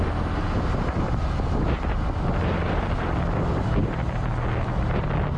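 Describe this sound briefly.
Yamaha sport motorcycle's engine pulling away and accelerating, its pitch climbing in steps.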